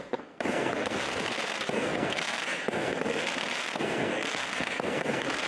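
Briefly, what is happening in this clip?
A 200-shot 0.8-inch mixed firework cake firing in a dense, continuous barrage of launches and bursts.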